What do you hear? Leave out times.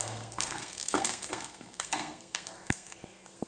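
Wooden spatula stirring chana dal and mustard seeds tempering in hot oil in a non-stick frying pan: irregular scrapes and clicks over a faint sizzle.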